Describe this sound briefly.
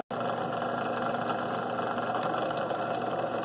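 Drill press motor running steadily while the bit bores into a stainless steel dome.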